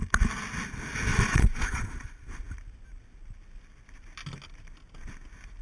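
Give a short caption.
Knocking and rustling close to the microphone, like the camera being bumped or handled on the boat.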